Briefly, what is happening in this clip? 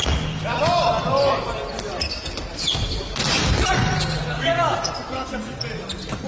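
A volleyball being bounced and struck in play, heard as a few sharp slaps of the ball.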